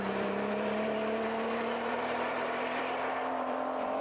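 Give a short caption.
Lotus Exige S's supercharged engine driven hard through a series of bends: its note repeatedly climbs under acceleration and drops on lifting off, braking and gear changes.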